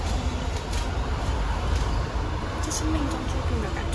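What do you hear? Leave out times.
Steady low engine and road rumble inside a moving bus, heard from a passenger seat, with faint voices in the background.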